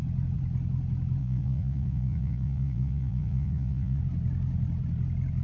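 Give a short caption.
Boat engine running steadily, a low even drone that holds unchanged throughout.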